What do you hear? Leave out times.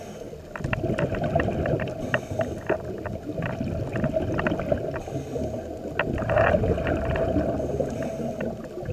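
Scuba diver breathing through a regulator, heard underwater.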